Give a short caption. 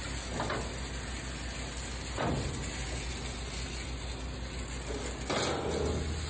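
A farm machine's engine running steadily, with a few sharp knocks and clunks over it.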